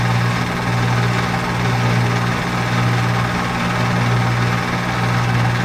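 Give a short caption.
Steady hum and whir of a cine film projector motor running.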